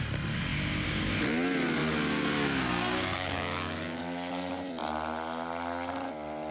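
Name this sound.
dirt bike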